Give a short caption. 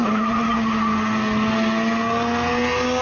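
Mazda rotary engines revving hard in a run of short clips, their pitch climbing and dropping again and again.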